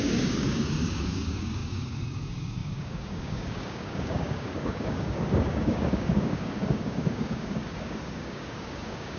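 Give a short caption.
Thunderstorm.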